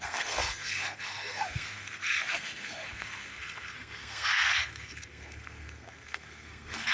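Soft rustling hiss that swells briefly about four times, with a single sharp click near the end.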